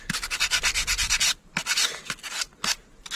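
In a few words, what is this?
sanding block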